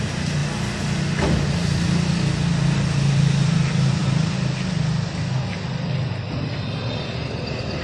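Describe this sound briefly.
Steady urban road traffic.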